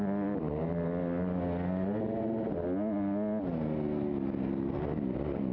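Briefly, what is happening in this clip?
Motocross dirt bike engine at race pace, revving up and dropping back again and again as the rider works the throttle and gears around the track.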